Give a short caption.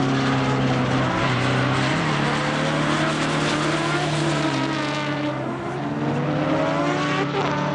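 Turbocharged drift cars' engines revving hard, rising and falling as the drivers work the throttle, more than one car at once, over the screech of tyres spinning sideways.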